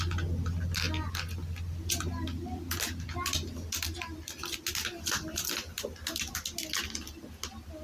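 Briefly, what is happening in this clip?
Large-billed crow's bill pecking and prying at a plastic tape dispenser: irregular clicks, taps and scrapes.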